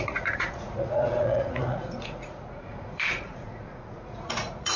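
Hen's eggs cracked by hand over a plastic mixing bowl: a quick run of shell-breaking clicks at the start, then a few separate sharp clicks of shell and bowl handling, one about three seconds in and two near the end.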